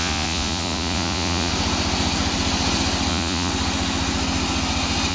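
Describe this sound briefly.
Vertical band saw running steadily as its blade rips a small teak log lengthwise, a steady hum with a broad rushing noise of the cut.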